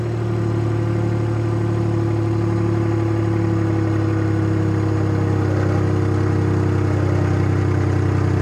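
Turbocharged John Deere 1025R's three-cylinder diesel engine idling steadily under load as the tractor pulls hard against a chained load cell in four-wheel drive.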